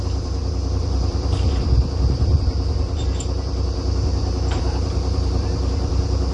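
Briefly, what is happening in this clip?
Truck-mounted borewell drilling rig running steadily.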